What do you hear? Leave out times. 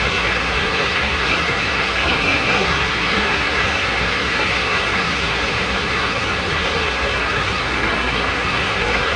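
Pushback tug's engine running steadily under the constant high whine of an airliner's engines on the ramp.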